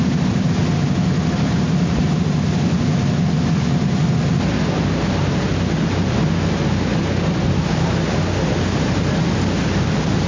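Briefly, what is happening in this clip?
Sightseeing cruise boat's engine running steadily, a low drone under an even rush of noise from the moving boat.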